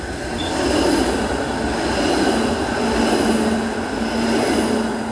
Sound effects > Vehicles
tram rain 12
rain, motor